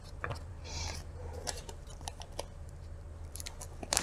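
Small plastic parts bags being handled and pulled open: faint crinkling with scattered light clicks and ticks, a brief rustle about half a second in and a cluster of clicks near the end.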